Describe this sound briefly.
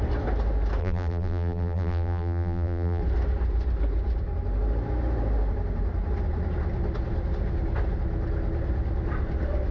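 Kubota KX161 mini excavator's diesel engine running as the hydraulic levers are worked.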